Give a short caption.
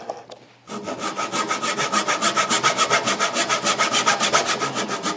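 Small hand saw cutting through the leather cover of a cricket ball with back-and-forth strokes.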